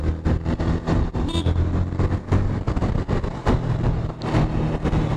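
Yamaha FZ-V3's single-cylinder engine running steadily while the motorcycle rides through traffic, its pitch shifting slightly a couple of times. Irregular wind buffeting on the microphone runs over it.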